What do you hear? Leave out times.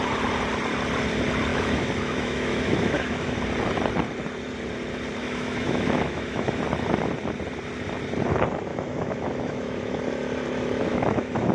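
Motorcycle engine running at a steady cruising speed while riding, with a steady engine note and road and wind noise.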